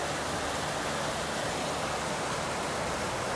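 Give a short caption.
Mountain stream rushing over boulders: a steady, unbroken rush of water.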